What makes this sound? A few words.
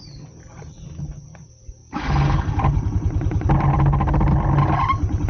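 motorcycle engine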